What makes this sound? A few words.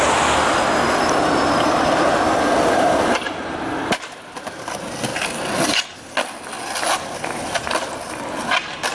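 skateboard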